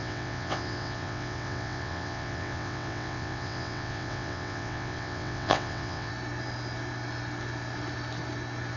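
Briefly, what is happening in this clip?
A tiger chewing whole prey, with a few sharp cracks of bone being crunched.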